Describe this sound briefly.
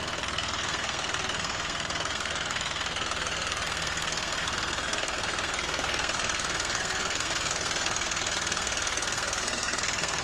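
The John Deere 5405 tractor's three-cylinder, 2900 cc turbocharged diesel engine idling steadily. It is running normally, with no unusual noise.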